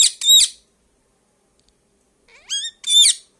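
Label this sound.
parrot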